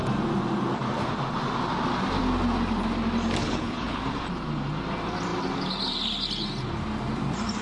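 Racing go-karts running around an indoor track, a steady mix of motor and tyre noise, with a short high squeal about six seconds in.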